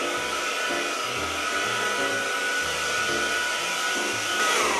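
Cordless handheld air duster (a small cleaner with an air-duster function) blowing a strong jet of air, a steady fan whine over rushing air. Near the end it is switched off and the motor's whine falls away as it spins down.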